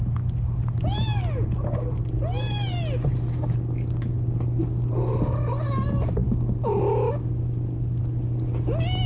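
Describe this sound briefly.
Kittens meowing again and again, a dozen or more short high calls that rise and fall in pitch, some coming close together. A steady low hum runs underneath.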